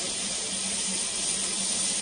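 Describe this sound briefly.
TIG welding arc on thin-wall stainless steel tube.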